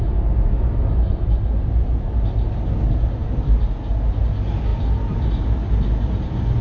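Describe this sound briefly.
Ernad Express passenger train running on the track, heard from inside the coach.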